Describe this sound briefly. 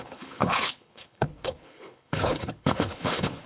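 Cardboard box being handled and folded into shape: irregular rubbing, scraping and flapping of cardboard, with a metal chainsaw bar going into the box.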